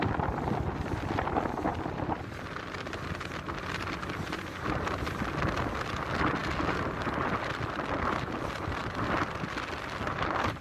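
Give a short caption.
1982 Sidewinder speedboat running fast across a lake: wind buffeting the microphone over the rush of water and spray.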